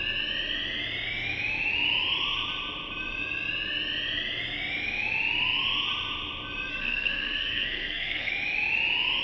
A fire alarm rings in an underground car park, causing an hurly-burly.
Maastricht, Netherlands, 20 October 2018, 16:30